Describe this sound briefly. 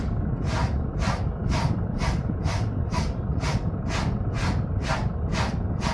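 Pet brush strokes through a Jindo-mix dog's fur, a soft rasping swish with each stroke, over a steady low hum.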